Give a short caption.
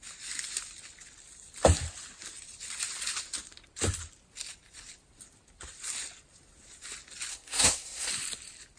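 Rustling and crinkling handling noises, with a few sharp knocks spread through.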